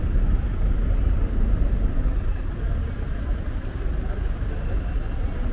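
Steady outdoor city ambience: a continuous low rumble with faint, distant voices.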